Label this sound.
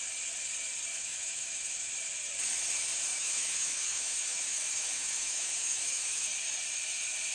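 band saw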